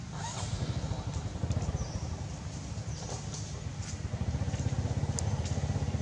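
A steady low motor rumble with a fast, even pulse, with a few faint sharp clicks in the second half.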